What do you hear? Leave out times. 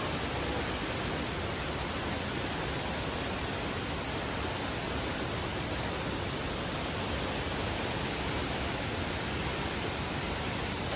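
Swollen river in flood rushing past.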